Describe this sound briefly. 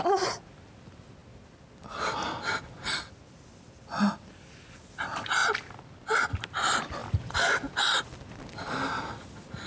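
A woman gasping and breathing raggedly, in many short, sharp bursts at irregular intervals.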